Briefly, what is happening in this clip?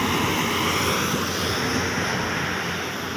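Large diesel buses and a cargo truck passing close and climbing uphill, their engines working under load in a heavy, steady drone.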